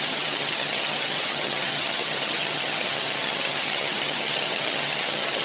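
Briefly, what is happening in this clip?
Heavy rain falling steadily: an even, unbroken hiss.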